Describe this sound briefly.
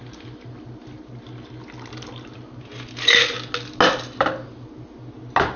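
A shaken cocktail strained from a stainless steel shaker tin through a coiled Hawthorne strainer into a glass, a faint pour.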